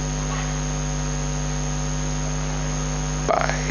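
Steady electrical mains hum from the recording setup, with a single short click about three and a half seconds in.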